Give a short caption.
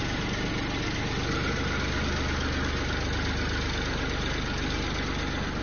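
A tractor engine running steadily with a low throb.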